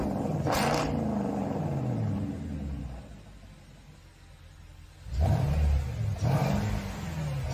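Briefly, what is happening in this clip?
Porsche 958 Cayenne S engine revved through a valved cat-back exhaust with dual quad tips, exhaust valves open.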